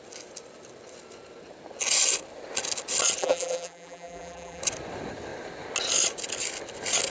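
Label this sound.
skis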